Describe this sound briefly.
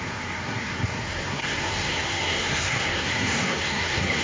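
Metal lathe running while its carbide tool turns a brake cylinder part in the chuck: a steady mechanical noise with a high whine and hiss from the cut.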